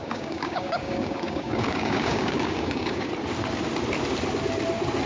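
A flock of domestic pigeons taking off together, a sudden loud rush of wing flapping a little under two seconds in that lasts about a second and a half, over a steady low noise from the flock on the ground.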